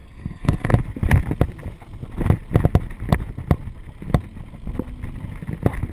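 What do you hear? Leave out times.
Mountain bike rattling downhill over a rough dirt and rock trail: a dense run of irregular sharp knocks and clatters over a low rumble of tyres on the ground.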